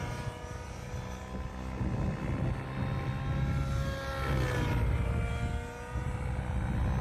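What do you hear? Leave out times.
Goblin Raw 700 Nitro RC helicopter flying aerobatics: its nitro glow engine and rotor run continuously, the pitch rising and falling with the manoeuvres. About five louder rushing swells come as the helicopter swoops close past.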